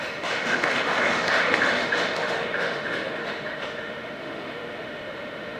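Audience clapping that swells about half a second in and dies away over the next few seconds.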